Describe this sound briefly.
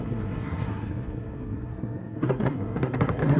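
Fireworks going off in rapid, irregular volleys: many sharp bangs and crackles over a continuous rumble.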